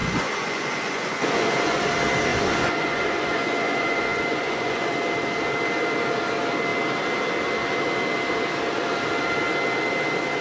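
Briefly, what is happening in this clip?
Steady turbine whine and rushing noise of a Lockheed L-188 Electra heard in its cockpit.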